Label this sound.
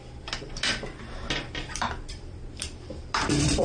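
sewing machine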